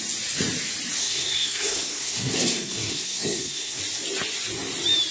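Water running from a garden hose, a steady hiss, with uneven low muffled sounds over it and two faint short high chirps.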